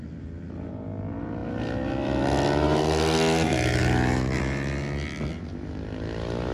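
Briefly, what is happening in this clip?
Racing sport motorcycles passing at high revs, their engines climbing in pitch as they accelerate and dropping at each gear change. Several loud passes swell and fade.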